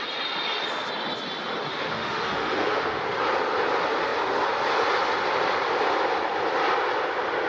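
Airliner passing, its engine roar growing steadily louder.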